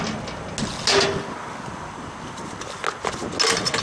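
BMX bike and rider crashing on a skatepark ramp and concrete: tyre scrapes and several sharp knocks and clatters, the last ones about two and a half and three and a half seconds in as bike and rider hit the ground.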